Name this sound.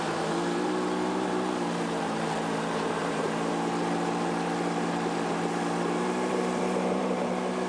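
outboard motor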